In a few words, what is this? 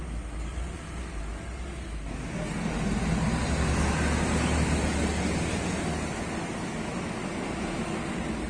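truck traffic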